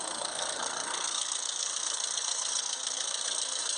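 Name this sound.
car engine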